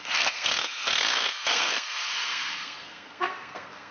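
Milwaukee cordless impact driver hammering bolts into a bracket in four short, loud bursts over about two seconds, followed by a single light click.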